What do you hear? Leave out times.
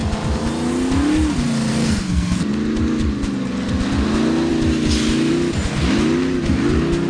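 Off-road 4WD race truck engine revving hard, its pitch rising and falling with the throttle as it slides through a muddy corner.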